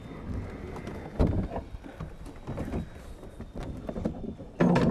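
A heavy wooden dresser being handled onto a pickup truck bed: one sharp knock about one and a half seconds in, with lighter knocks and scraping around it.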